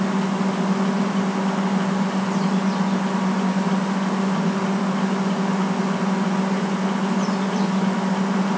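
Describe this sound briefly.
Steady room hum from running machinery: a constant low drone with a few faint higher tones over a light hiss, unchanging throughout.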